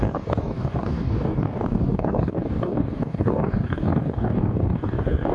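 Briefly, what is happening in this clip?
Boeing 737 airliner's jet engines on landing.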